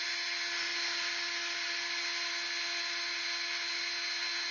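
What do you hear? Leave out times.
Electric drill running at a steady speed, spinning a toothpick inside a carburetor's float needle seat to polish it. The motor's whine holds one pitch.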